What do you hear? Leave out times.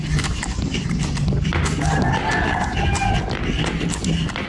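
Marbles clicking against each other and against a cardboard feeder as they are let go one at a time onto a modeling-clay track, making a run of light, irregular clicks.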